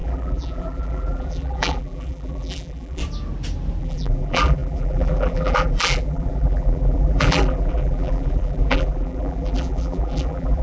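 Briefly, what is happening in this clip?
Small metal pencil-sharpener parts, the helical cutters and their frame, clicking and clinking as they are handled in a wet metal tray.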